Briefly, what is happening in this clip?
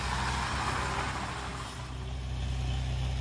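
Heavy diesel engine running steadily with a deep drone.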